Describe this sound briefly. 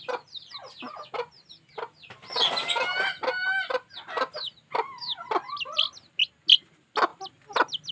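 Chickens in a coop with a red junglefowl rooster, clucking and calling in short, quick notes throughout.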